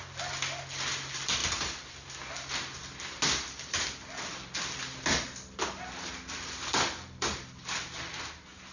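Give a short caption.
Clear plastic packaging sheet crinkling and rustling as it is handled and pulled off, with a few sharp crackles.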